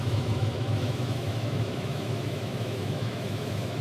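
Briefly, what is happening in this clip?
Hotteok deep-frying in a griddle pan of bubbling hot fat: a steady, continuous sizzle, with a few light metal clicks from the presses and tongs.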